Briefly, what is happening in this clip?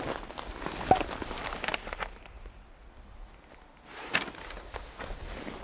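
Camping gear being handled on crushed-stone gravel: scattered knocks and clicks, with crunching and rustling of fabric and paper.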